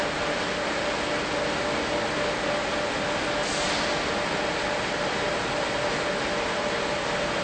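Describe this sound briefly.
Gas-fired crucible furnace burner running with a loud, steady rush and a constant hum underneath.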